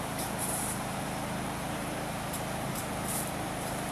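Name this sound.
hum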